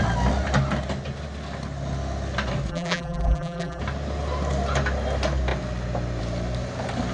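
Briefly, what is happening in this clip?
Skid steer engine running steadily, its pitch rising and falling as it works.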